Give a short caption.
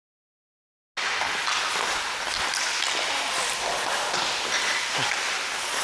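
Ice skate blades scraping and carving on the ice, with sharp clicks and clacks of sticks and puck, heard close up from a player's helmet.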